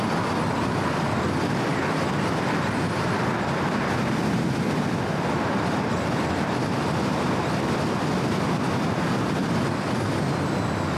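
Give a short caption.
Steady tyre and road noise of a car driving along a multi-lane city road, with traffic around it.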